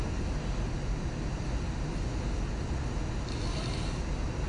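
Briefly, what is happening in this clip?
Steady cabin noise inside an Airbus A321 airliner descending to land: a loud, even, low rumble of airflow and engines. Three brief faint higher sounds rise over it.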